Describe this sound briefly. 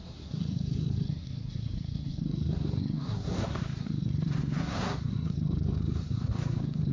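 Domestic cat purring close to the microphone.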